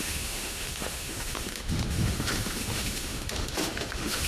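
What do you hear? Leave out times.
Mountain bike ridden down a rough dirt singletrack: tyres running over dirt and roots, the bike rattling and clicking over bumps, with a constant rushing noise that swells and dips.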